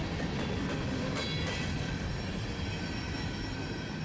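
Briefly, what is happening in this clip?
Empty coal hopper cars of a freight train rolling past and moving away.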